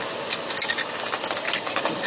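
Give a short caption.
Hand ratchet wrench clicking in several bursts of quick clicks, with metal tools clinking, as bolts are worked on an engine.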